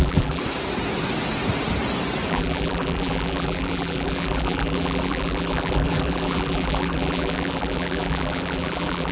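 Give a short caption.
Hurricane rain pouring and wind blowing as a steady rushing noise.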